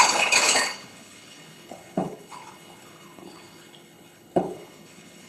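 Wooden spatula scraping and stirring thick tomato-onion masala in a nonstick frying pan for about a second, then a couple of faint knocks of kitchenware.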